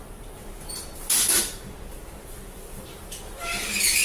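Folded metal ironing board being handled: a sharp clack about a second in, then a scraping, creaking metal sound near the end as the board is tipped down and its legs start to swing open.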